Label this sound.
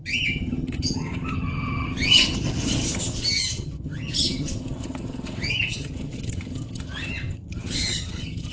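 parrots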